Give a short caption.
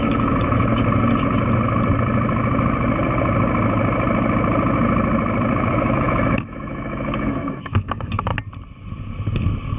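Yamaha TW200's single-cylinder four-stroke engine running steadily as the motorcycle rides over a rocky dirt trail.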